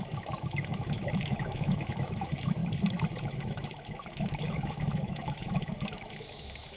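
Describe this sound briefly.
Scuba diver breathing through a demand regulator underwater.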